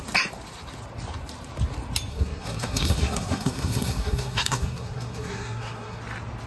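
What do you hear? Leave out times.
A horse's hooves on arena sand: scattered irregular thuds as it moves and trots about, over a steady low rumble.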